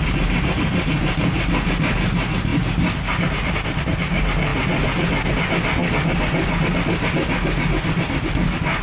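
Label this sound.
colored pencil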